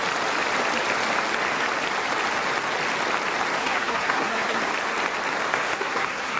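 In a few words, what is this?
audience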